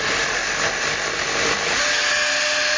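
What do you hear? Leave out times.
King cordless one-handed mini electric chainsaw with an 8-inch guide bar, its chain cutting steadily through a thick tree branch.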